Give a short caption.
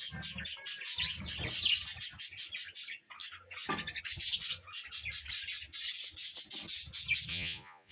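A flock of budgerigars chattering: dense, rapid, high-pitched chirps and warbles.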